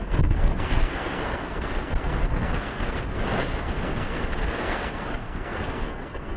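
Wind buffeting the microphone of a helmet-mounted Cambox V4 Pro headcam as the rider canters and gallops: a loud, gusty rumble that surges unevenly.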